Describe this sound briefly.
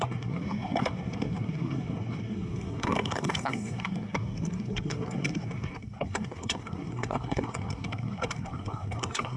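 Rapid, sped-up clatter of tools and debris being picked up and tossed about on a minivan's bare cargo floor: many sharp knocks and clicks over a low steady hum.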